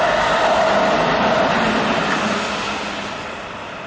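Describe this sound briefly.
Keihan electric commuter train passing through at speed.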